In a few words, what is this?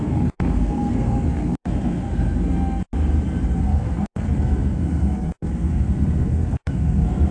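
rumble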